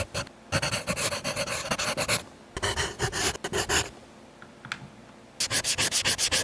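Scribbling of a marker on paper, in four bursts of quick strokes, as a title is hand-written.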